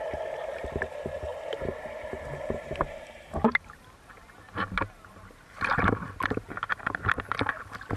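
Sound through an action camera's waterproof housing: underwater at first, with a steady drone, then the camera breaks the surface about three and a half seconds in and water splashes and sloshes against it in several bursts.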